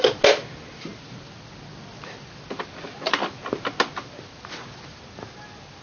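Sharp plastic clicks and knocks as a CD is set into and pressed onto the spindle of a portable CD boombox's open disc compartment. The loudest knock comes about half a second in, and a cluster of quicker clicks follows around three to four seconds in. A faint steady whine comes in near the end.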